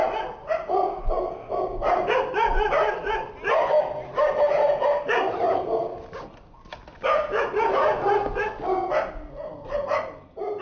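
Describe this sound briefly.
A dog barking over and over in quick runs.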